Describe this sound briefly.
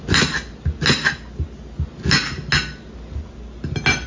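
Chef's knife cutting pineapple into cubes on a ceramic plate.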